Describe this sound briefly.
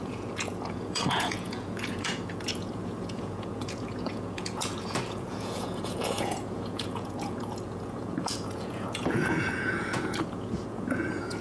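Close-miked eating of momos and noodles: chewing and mouth sounds.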